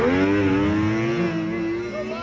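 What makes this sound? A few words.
snowmobile engine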